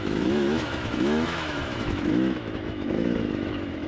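Dirt bike engine revving up and dropping back about three times, then running more steadily near the end. The carburetor has just been tuned.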